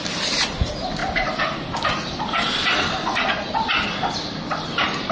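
Chukar partridges calling: a string of short, sharp notes, two or three a second, unevenly spaced.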